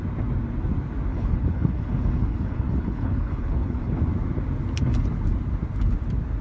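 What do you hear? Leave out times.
Steady low rumble of road and engine noise inside the cabin of a 2012 Nissan Sentra 2.0 driving at about 35 to 45 mph.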